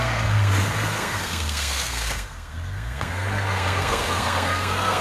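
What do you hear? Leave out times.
Lada Niva 21214's four-cylinder engine revving up and down several times as the car rocks forward and back in a creek, its wheels spinning and throwing up water and mud with a rushing splash during the hardest revs.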